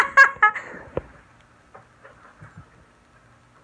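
A toddler squealing in about four quick, loud, high-pitched bursts in the first second, then only faint rustling.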